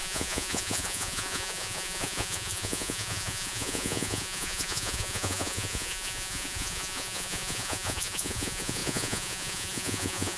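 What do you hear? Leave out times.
Steady rain falling, an even hiss with many separate drops ticking close by throughout.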